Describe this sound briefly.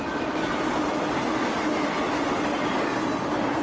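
Double-stack intermodal train's well cars rolling past on the rails: a steady rumble of steel wheels and cars, with no break or sudden event.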